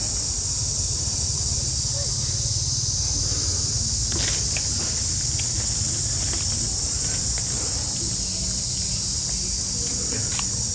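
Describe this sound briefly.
Steady high-pitched chorus of insects, with a low rumble underneath and a few faint scattered clicks.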